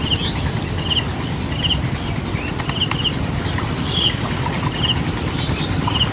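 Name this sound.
animal call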